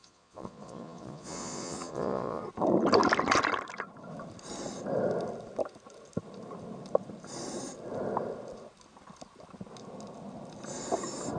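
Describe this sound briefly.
Scuba diver breathing through a regulator underwater.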